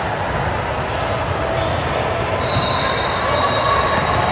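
Steady indistinct crowd and court noise echoing in a gym during a youth team game, with a thin high tone joining about two and a half seconds in.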